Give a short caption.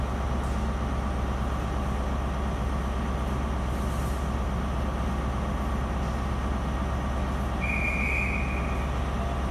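Intercity 125's Class 43 diesel power cars idling steadily with the train standing at the platform, a constant low rumble and hum.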